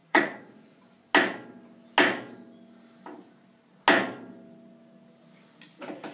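Four sharp metallic taps on a four-jaw lathe chuck, each leaving a brief ring, nudging a jaw to centre the work to within half a thou. About five and a half seconds in come lighter clicks and knocks as the chuck is turned by hand.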